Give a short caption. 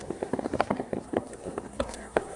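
Aerial firework shells bursting in rapid succession: dense booms and crackling.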